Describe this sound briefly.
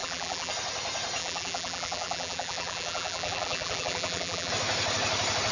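Engine-driven band sawmill running steadily while a teak log is cut.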